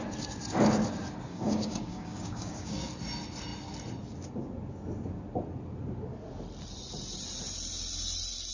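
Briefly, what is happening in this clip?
Small clock parts scrubbed by hand with copper-coloured metal wool and a brush: soft rubbing and scratching.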